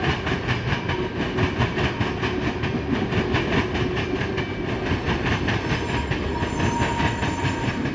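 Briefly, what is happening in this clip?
A freight train's cars rolling past close by: a steady loud rumble with fast, continuous clatter of wheels over the rails.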